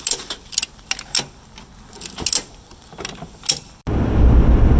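Ratchet tie-down strap being cranked by hand: a handful of sharp metallic clicks at uneven intervals. About four seconds in it cuts to the steady low rumble of road and engine noise inside a moving vehicle.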